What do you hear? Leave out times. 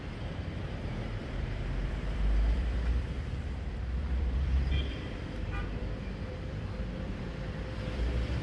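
Road traffic on a busy city street: car and van engines running and tyres passing close by, rising and falling, with a short horn toot.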